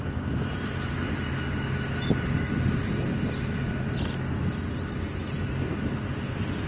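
Diesel freight locomotive engine running with a steady low drone and faint higher whines, and a single sharp knock about two seconds in.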